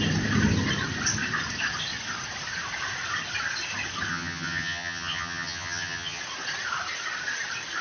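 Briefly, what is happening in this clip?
Steady heavy rain with thunder rumbling low in the background.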